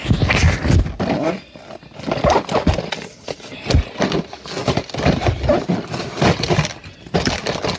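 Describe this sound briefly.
Toy packaging being opened by hand: plastic blister and cardboard crackling, snapping and crinkling in irregular bursts, with a few louder cracks.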